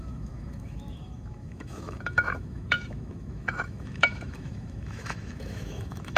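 A long steel ladle stirring snails in a clay cooking pot, clinking sharply against it several times, with a louder cluster of clinks near the end.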